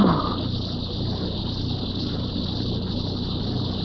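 A woman's short breathy sigh at the start, falling in pitch, then a faint steady high chirring of crickets in the background.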